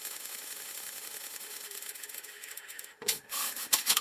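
Sewing machine stitching a seam at a steady fast pace. It stops about three seconds in, followed by a few sharp clicks.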